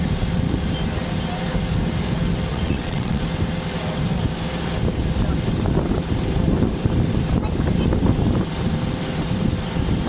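Water bus engine running with a steady low drone, heard from the open passenger deck and mixed with wind and water noise.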